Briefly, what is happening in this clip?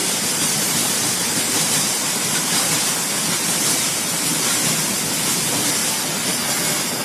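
Loaded goods train of tarpaulin-covered wagons rolling past, a steady, loud rumble and rattle of wheels on rail.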